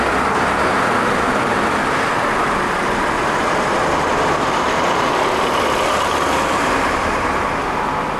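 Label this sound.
traffic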